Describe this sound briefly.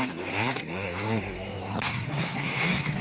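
Several off-road dirt bikes revving up and down over and over, their engine notes overlapping as they race through deep sand.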